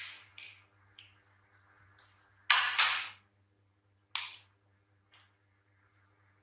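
Baby macaques eating juicy watermelon chunks: a handful of short smacking and slurping noises, the loudest a close pair about two and a half seconds in, over a faint steady hum.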